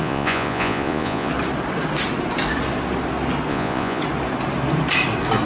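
Scattered light clicks and clinks of people eating panipuri at a table, with crisp puri shells being cracked open and spoons and glass bowls touched, over a steady room hiss. The sharpest click comes about five seconds in.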